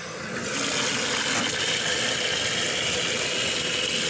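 Tap water pouring in a steady stream into a Ninja Foodi's inner pot full of pork bones. The rushing gets louder about a second in as the stream grows heavier, then holds steady.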